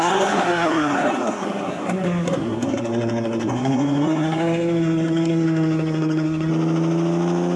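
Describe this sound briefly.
BMW E36's engine revving hard while the car is drifted around a cone: two long stretches held at high revs with a dip between them.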